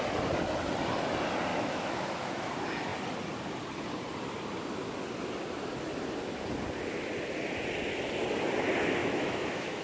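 Ocean surf washing onto the beach, a steady rush that swells twice, loudest about nine seconds in, then fades.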